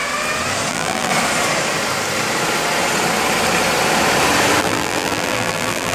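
4x4 pickup engines running and revving under load, growing steadily louder, during a tow-strap recovery of a pickup stuck in mud.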